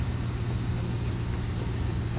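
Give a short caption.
Steady low hum of a vehicle running with the ignition on, heard from inside the car cabin.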